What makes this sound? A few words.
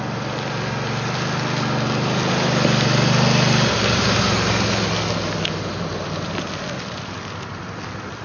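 motorcycle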